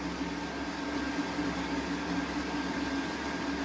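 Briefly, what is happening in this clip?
Electric stand mixer running steadily on low speed, beating a fruit cake batter, with a few light knocks along the way.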